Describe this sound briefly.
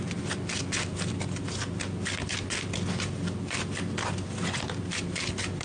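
A deck of tarot cards being shuffled by hand.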